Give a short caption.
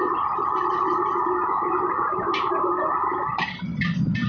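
Steady roar of a commercial wok burner under a wok of stir-frying vegetables.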